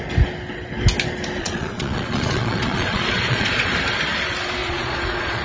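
Model train running on sectional track: a small electric locomotive motor hums and whirs with the rolling of the wheels on the rails. A few sharp clicks come about a second in, and the whir swells through the middle as the cars pass close.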